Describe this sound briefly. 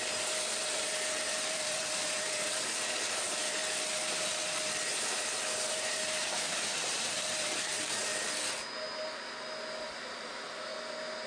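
Shark Navigator upright vacuum cleaner running with a steady motor whine.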